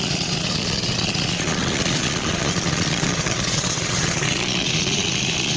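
Motorized rice threshing machine running steadily, its engine driving the threshing drum as bundles of rice stalks are fed in.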